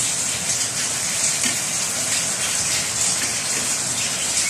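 Steady hiss of heavy rain mixed with a butter-and-milk sauce bubbling and sizzling in a pan.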